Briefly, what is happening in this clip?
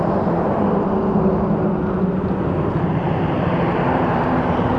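Steady highway traffic noise: trucks and other vehicles running past on the road, with a low engine hum, as a motorcycle rides up along the shoulder.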